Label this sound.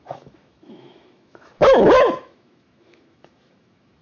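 dog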